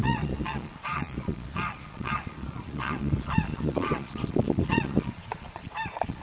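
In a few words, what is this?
goose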